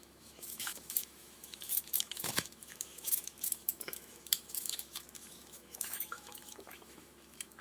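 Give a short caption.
Two people gulping mango drink from plastic bottles and small cartons: irregular short gulps, slurps and clicks of the packaging being handled and squeezed.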